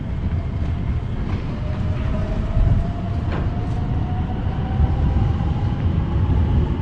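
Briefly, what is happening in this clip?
Electric train pulling away.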